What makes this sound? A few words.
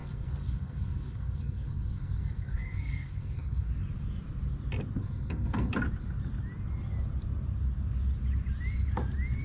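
bird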